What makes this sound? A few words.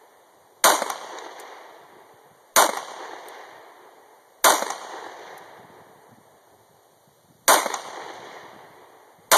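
pistol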